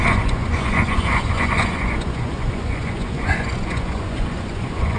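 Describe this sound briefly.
Steady wind and water noise around a small open boat, with irregular short bursts of fishing-reel noise as a hooked tarpon is fought on a spinning rod.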